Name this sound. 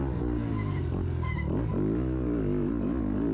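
dirt bike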